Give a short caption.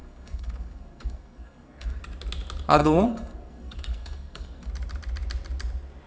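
Typing on a computer keyboard: irregular key clicks.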